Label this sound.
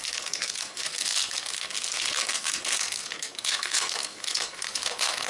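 foil wrapper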